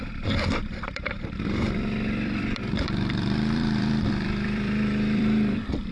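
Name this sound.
ATV engine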